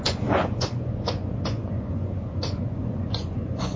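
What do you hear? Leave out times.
Small paper model pieces being folded and pressed between the fingers close to the microphone: a run of sharp crinkles and clicks, irregularly spaced.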